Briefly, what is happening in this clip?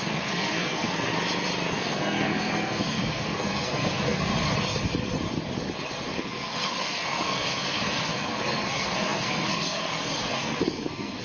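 Steady loud rush and whine of aircraft turbine engines running on the ground, dipping slightly a couple of times.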